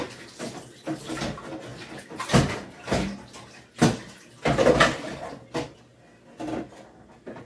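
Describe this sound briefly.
Dishes and a pot being washed under a running tap at a kitchen sink.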